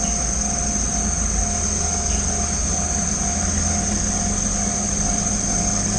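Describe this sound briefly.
Japanese level-crossing warning alarm ringing steadily while insects chirp.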